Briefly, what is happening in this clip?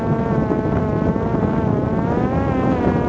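Parrot Disco drone's electric propeller motor whining in flight, its pitch wavering up and down with the throttle, over a steady rush of air.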